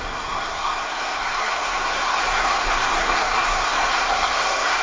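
Steady loud hiss of TV-style static, an even rush of noise that grows a little louder as it goes.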